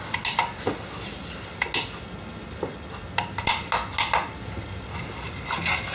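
Sharp plastic-and-metal clicks and taps of an 18650 lithium-ion cell being pressed into the spring-loaded slot of a LiitoKala Lii-500 battery charger and the charger being handled, with the loudest run of clicks a little before the end.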